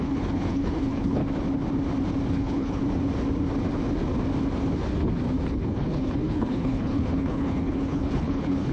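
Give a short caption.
Jet ski engine running steadily under way, holding one pitch that wavers a little, with wind buffeting the microphone and water rushing past the hull.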